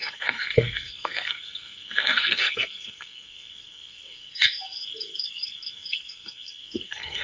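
Night insects trilling steadily, high-pitched with a rapid pulsing. Rustling noises come and go, and a single sharp click is the loudest sound, about four seconds in.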